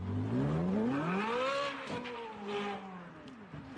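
Ferrari sports car's engine revving hard under acceleration, its pitch climbing steeply for about two seconds, then falling away as the throttle comes off.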